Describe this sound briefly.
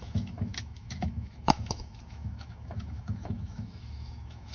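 Fillet knife working along a large catfish on a wooden board.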